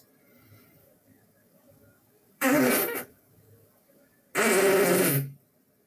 Sound effects > Other
Eighth fart of 2025